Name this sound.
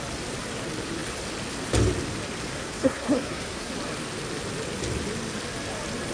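rifle drill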